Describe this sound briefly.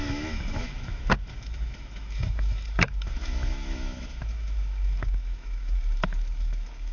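KTM dual-sport motorcycle engine revving up and down as the bike is ridden over a rough dirt trail.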